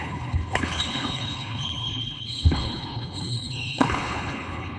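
Badminton rally: racquets striking the shuttlecock with a few sharp hits, the loudest an overhead smash about four seconds in. Sneakers squeak on the court mat between the hits.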